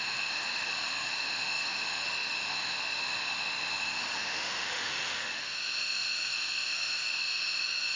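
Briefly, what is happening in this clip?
F-16 fighter jet engines running at low, ground-level power: a high, steady whine over a rushing jet noise.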